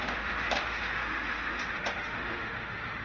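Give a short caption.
Ford F-350 wrecker's engine idling steadily.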